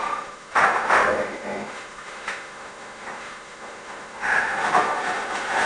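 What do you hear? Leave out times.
Knocks, scrapes and thuds of a heavy old aquarium window pane being pried loose and shifted in its frame.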